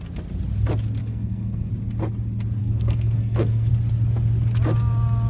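Inside a car driving in rain: a steady low engine and road drone, with the windshield wipers ticking about once every second and a half and rain on the glass. A faint whine slowly falls in pitch near the end.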